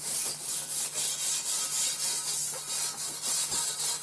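A grill brush scrubbing the cast iron grate of a Lodge portable grill, cleaning it down after cooking, in quick, even back-and-forth strokes.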